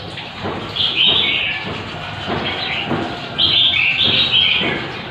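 Clusters of short, high chirps from small animals, a few calls at a time, loudest about half a second in and again around three and a half to four and a half seconds in, over a few soft knocks.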